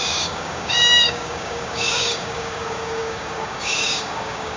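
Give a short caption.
Red-tailed black cockatoo calling.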